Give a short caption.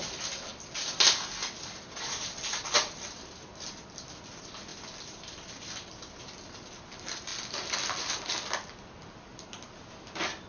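Plastic wrapping crinkling and crackling as packaged food is handled and unwrapped.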